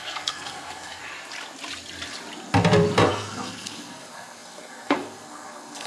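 Water running from a tap into a sink, a steady rush that gets louder near the end.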